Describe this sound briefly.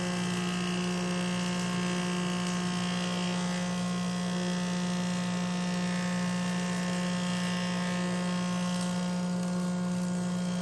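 Oliver 299-D 24-inch planer running, its 5-horsepower direct-drive main motor and four-knife straight cutterhead giving a steady hum.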